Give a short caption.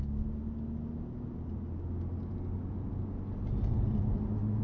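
Alfa Romeo Brera's 2.2 JTS four-cylinder engine and road noise while driving, a steady low engine note.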